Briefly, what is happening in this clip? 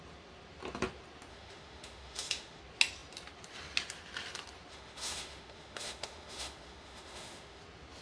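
Small round metal tins and their screw-on lids being handled and twisted shut: irregular light metallic clicks and scrapes.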